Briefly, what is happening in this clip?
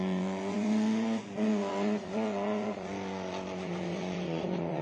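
Rally car engine revving hard at full throttle, its pitch climbing and dropping again and again as it shifts gears and lifts for corners.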